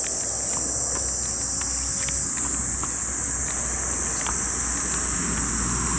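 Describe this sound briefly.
A steady, high-pitched chorus of summer insects, with scattered faint clicks and a low rumble underneath.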